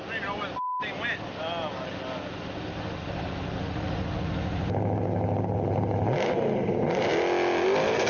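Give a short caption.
Twin-turbocharged 572 cubic-inch Chrysler Hemi V8 of a 1968 Dodge Charger being driven hard, revving up and down through several sweeps in pitch after a quieter start.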